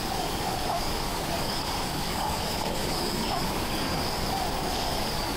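Insects trilling in a continuous high-pitched chorus that pulses slightly. A few short, faint chirps sound lower down, over a low rumble of outdoor noise.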